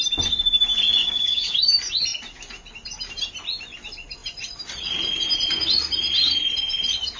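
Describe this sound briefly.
Timbrado español canaries singing: a continuous run of chirps, rolling trills and long held whistled notes.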